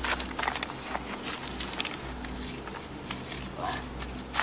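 Paper rustling and crinkling as an envelope is handled and torn open by hand, with irregular sharp crackles.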